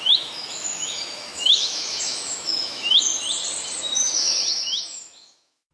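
Birds chirping: short rising chirps every half second or so, with higher thin notes over them and a faint hiss behind. The sound fades out a little after five seconds in.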